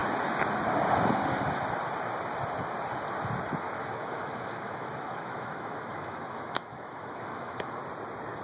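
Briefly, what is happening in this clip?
Outdoor ambience.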